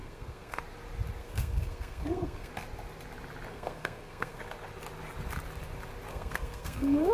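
Hands handling a wooden miniature bus toy and its packaging: low handling rumble with scattered small clicks and knocks. A short hummed voice sound comes about two and a half seconds in, and a rising voice sound near the end.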